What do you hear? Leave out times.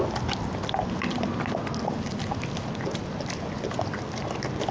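American Pit Bull Terrier chewing a raw meaty bone on concrete.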